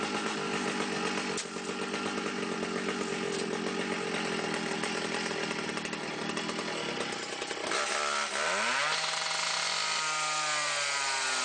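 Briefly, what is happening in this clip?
Two-stroke Makita gas cut-off saw with an abrasive wheel. The engine runs.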